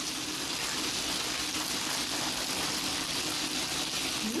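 Potatoes and sausage pieces sizzling in a frying pan, a steady crackling hiss that grows louder about a second in. Near the end a person hums 'mmh'.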